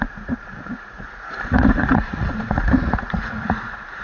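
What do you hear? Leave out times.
Ice hockey skates striding and scraping on the rink ice, heard through a camera worn by the skater, with a run of knocks and thuds.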